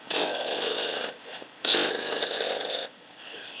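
A girl doing an animal impression with her voice: two long, harsh, breathy noises, each about a second long, one after the other.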